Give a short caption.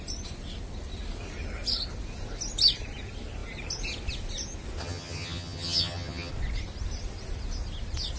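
Birds chirping, with short scattered calls throughout, over a faint low steady rumble.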